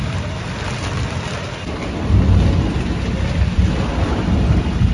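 Steady rain falling, with a low rumble of thunder that starts at once and swells louder about two seconds in, rolling on to the end.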